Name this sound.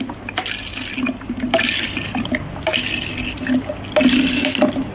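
liquid pouring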